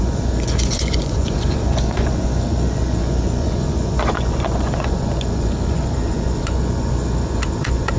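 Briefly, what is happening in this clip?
Plastic bag of 0.20 g airsoft BBs rustling and BBs rattling as they are taken out to load, with scattered clicks from handling the airsoft rifle.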